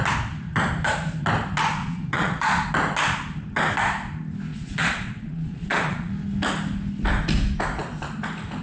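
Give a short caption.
Table tennis rally.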